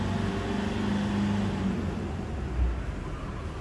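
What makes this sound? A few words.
vehicle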